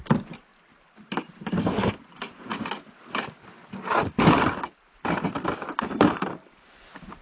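Hard plastic power-tool case being unlatched and opened, and a cordless drill lifted out of it: a run of plastic latch clicks, knocks and rattling handling, dying down near the end.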